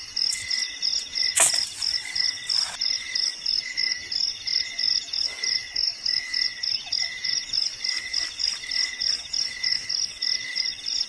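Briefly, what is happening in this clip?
Steady chorus of forest insects: a high, rapidly pulsing trill with a slower pulse beneath it, unbroken throughout.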